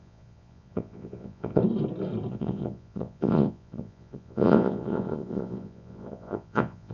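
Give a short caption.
Steel quick change tool post body being slid by hand over a freshly turned steel shaft for a test fit.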